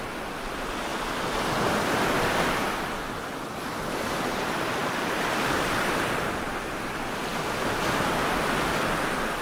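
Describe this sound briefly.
Ocean surf.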